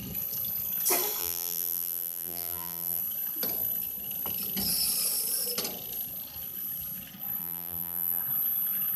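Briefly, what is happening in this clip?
A slow amusement-park rail ride in motion: a steady noisy rumble with a constant high whine.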